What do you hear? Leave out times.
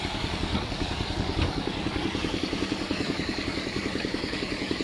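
Engine of a mobile band-saw sawmill running steadily with a fast, even beat, its band blade cutting a hard acacia log.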